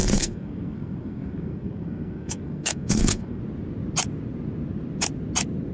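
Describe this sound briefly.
Computer keyboard keys and mouse buttons clicking in irregular bursts.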